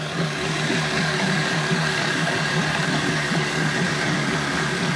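Mercury 25 hp outboard motor with the cowling off, idling steadily in a test barrel of water.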